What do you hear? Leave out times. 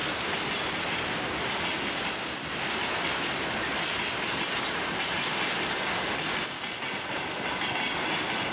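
Freight train of rail tank cars rolling past: a steady, loud rumble and clatter of steel wheels on the rails.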